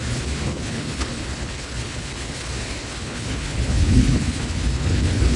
Soundscapes > Nature
Thunder rumbles twice with distant heavy rain.